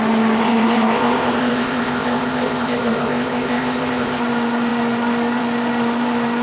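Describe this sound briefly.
Optimum high-speed blender running, blending a smoothie.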